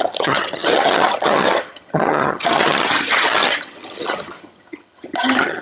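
Unboxing of a product packed in a cardboard box and a plastic bag: several bursts of crinkling, rustling plastic and cardboard handling as the item is pulled out and unwrapped.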